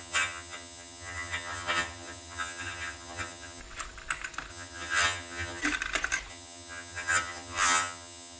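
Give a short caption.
Scattered small clicks and taps of hands working a red wire onto the terminals of a plastic electrical switch board.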